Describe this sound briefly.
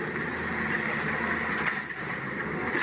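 Sany crawler excavator's diesel engine running steadily under load as it digs broken rock, with repeated knocks and clatter of stone against the steel bucket.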